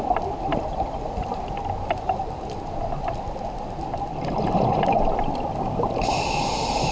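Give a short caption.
Scuba diver breathing through a regulator, heard underwater.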